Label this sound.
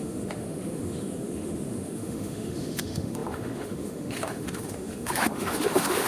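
water splashing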